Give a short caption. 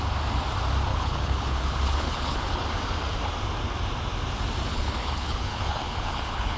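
Steady road traffic noise: vehicles running and passing on the road, with a low rumble that rises and falls.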